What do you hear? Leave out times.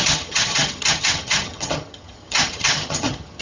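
A 1967 Olympia SM9 manual typewriter being typed on: rapid bursts of typebar strikes broken by short pauses.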